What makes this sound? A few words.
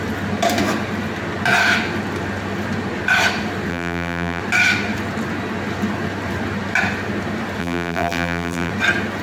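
tongs on pan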